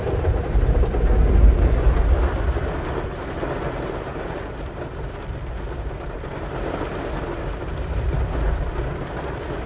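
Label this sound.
thunderstorm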